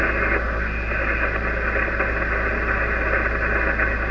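Icom IC-756PRO HF transceiver's receiver audio: steady static hiss of the 40-metre band in lower sideband as the main dial is tuned up the band between stations, with no clear voice, over a steady low hum.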